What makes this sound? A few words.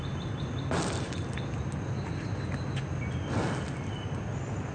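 fire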